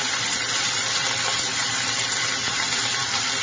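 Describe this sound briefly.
A chicken thigh frying in oil in a small nonstick frying pan, with a steady sizzle.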